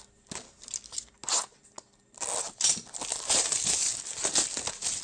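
Hockey card pack wrappers being torn open and crinkled by hand: a few light clicks and rustles at first, then steady crinkling from about halfway through.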